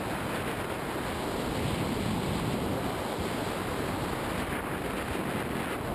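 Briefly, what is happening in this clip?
Rushing wind on the microphone of a tandem hang glider taking off and climbing.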